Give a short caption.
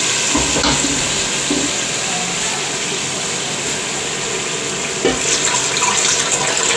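Mutton stock being poured through a metal strainer into an aluminium pot of hot fried masala: a steady watery hiss that slowly fades.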